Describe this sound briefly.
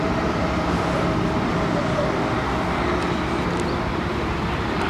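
A steady low mechanical hum with a few held tones, even in loudness throughout.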